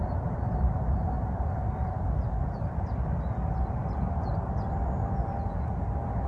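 Steady outdoor background of a pasture: a low rumble with a faint steady hum, and faint short bird chirps scattered through it.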